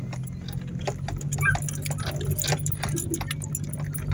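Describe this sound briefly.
Car engine running at low speed, heard inside the cabin while driving over a rough, rocky dirt road, with the interior rattling and jingling over the bumps.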